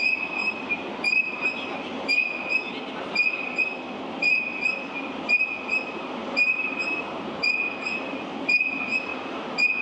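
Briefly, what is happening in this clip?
Towing carriage of a ship-model test tank running along its rails.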